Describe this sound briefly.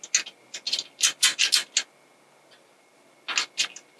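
Short metallic clicks, taps and scrapes of bolts, washers and brackets being fitted by hand into a metal greenhouse frame. They come in quick clusters with short pauses between.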